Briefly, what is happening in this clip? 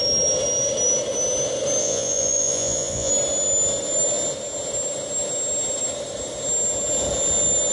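Turbine engine of an Avanti S radio-controlled model jet starting up.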